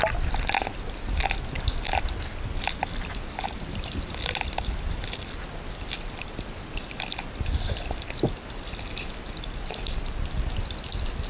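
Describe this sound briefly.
Pond water heard through an underwater camera.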